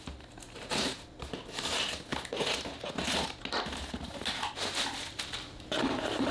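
A knife cutting through the packing tape of a cardboard shipping box, then the flaps being pulled open: an irregular run of scraping, tearing and crinkling noises, loudest near the end.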